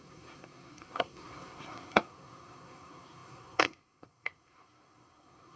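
Sharp wooden knocks of firewood sticks and a hatchet against wood, the loudest about two and nearly four seconds in, followed by two lighter taps.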